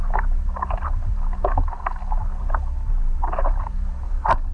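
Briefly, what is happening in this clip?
Water splashing and lapping as an inflatable stand-up paddleboard is paddled, with many short, irregular splashes over a low steady rumble.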